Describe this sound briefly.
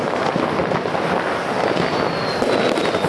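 Fireworks going off continuously: a dense, steady crackling and popping, with a few short falling whistles scattered through.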